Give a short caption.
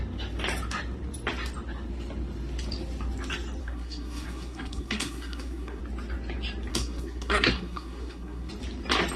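Two dogs play-fighting.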